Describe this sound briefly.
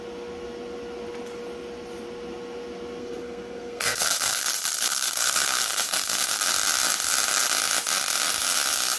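A wire-feed welder laying a weld on a steel bracket.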